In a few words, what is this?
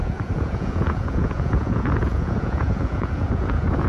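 car wind noise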